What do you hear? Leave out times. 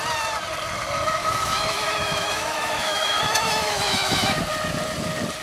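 Brushless electric motors of R/C racing boats, among them a 38-inch Seaducer running on 5S LiPo batteries, whining at high pitch, the tones gliding up and down as the boats throttle and turn. A low wind rumble on the microphone runs underneath.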